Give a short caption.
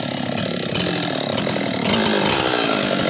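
Husqvarna two-stroke chainsaw idling.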